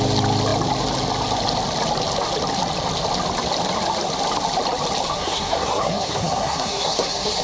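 Underwater ambient sound picked up by a dive camera in its housing: a steady crackling, gurgling hiss of water.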